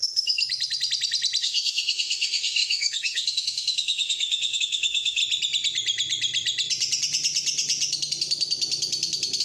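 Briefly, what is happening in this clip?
Lovebird ngekek.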